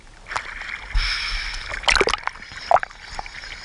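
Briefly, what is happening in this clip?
Small sea waves sloshing and slapping against a camera held at the water's surface, with irregular sharp splashes as it dips in and out.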